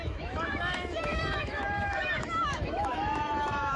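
Spectators cheering on child runners: several high-pitched voices shouting over one another, with long drawn-out calls near the end, and wind rumbling on the microphone.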